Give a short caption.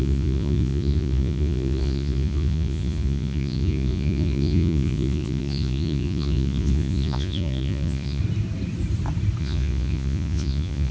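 A Morkie chewing grass, a few faint crunching clicks over a steady low rumble, with faint bird chirps.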